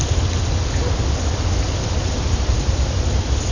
Unnamed Road, Grimbosq, France - Chorus of Nocturnal Grasshoppers in the Foret de Grimbosq.
Probably a group of grieved Decticellae singing together at nightfall...
ORTF
Tascam DR100MK3
Lom Usi Pro.